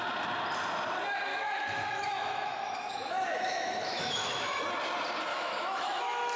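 Basketball bouncing on a hardwood gym floor amid shouting players and spectators, echoing in a large hall.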